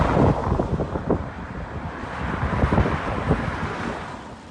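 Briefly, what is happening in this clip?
Gusty wind buffeting a phone's microphone, with a low rumble and irregular thumps.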